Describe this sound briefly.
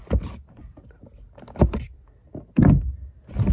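A box cutter slicing through packing tape on a cardboard box, with scraping and scattered cardboard knocks.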